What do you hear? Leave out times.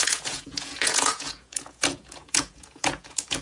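Thick white slime squeezed, kneaded and stretched by hands, crackling and popping densely as trapped air is pressed out. The crackling is uneven.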